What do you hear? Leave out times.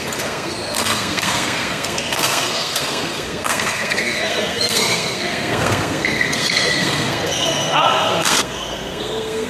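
Badminton rally.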